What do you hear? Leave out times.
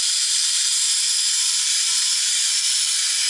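Handheld electric heat gun running: a steady rushing hiss of blown air with a faint motor whine.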